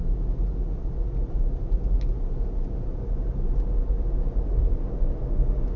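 Steady low road and tyre rumble heard inside the cabin of a Tesla Model Y, an electric car, cruising on a two-lane road. A faint click sounds about two seconds in.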